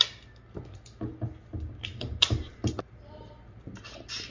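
Close-miked eating of a crab seafood boil: a run of about a dozen sharp, irregular cracks and smacks as crab shell is broken open and eaten, with a short hiss near the end.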